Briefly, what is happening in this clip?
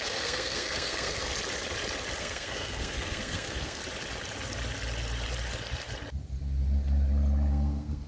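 Pangasius steaks and green peppers sizzling in a pot with a steady hiss.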